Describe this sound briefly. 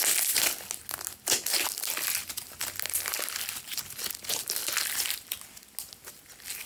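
Glossy slime being squished and kneaded by hand: irregular crackling and squishing with sharp little clicks.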